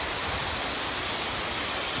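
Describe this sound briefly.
Small waterfalls and cascades rushing steadily over rock ledges into a stream.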